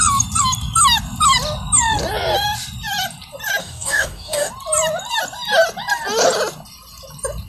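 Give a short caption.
Young pit bull puppies whimpering, squealing and yelping as they scuffle together.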